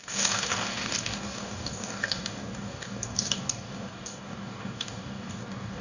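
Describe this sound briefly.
Banana fritter deep-frying in hot oil.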